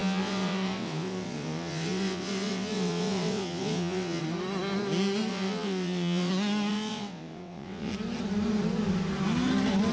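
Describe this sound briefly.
Several small two-stroke youth motocross bikes running together, their engines revving up and down as the riders work the throttles.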